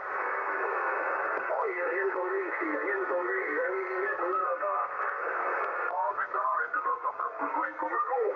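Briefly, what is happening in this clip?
Voices of CB operators received in lower sideband on a Yaesu FT-450 transceiver, heard through its speaker as narrow, telephone-like radio speech over a steady band hiss.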